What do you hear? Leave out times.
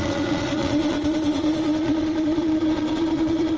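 Siemens Siwamat iQ washing machine running with an empty drum, its motor whine climbing slowly in pitch in long rising glides over a steady low hum, as the drum speeds up.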